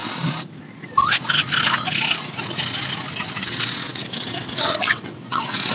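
Hand rubbing and scraping at a bicycle wheel hub with cloth and abrasive strip, in uneven scratchy strokes that start about a second in, with a short pause near the end.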